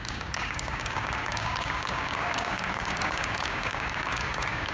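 Audience applauding, many hands clapping at once, starting a moment in and growing a little denser before holding steady.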